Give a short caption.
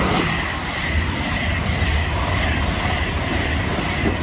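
Electric express trains passing close by at speed: a loud, steady rush of wheels on rail and air, with a high whine.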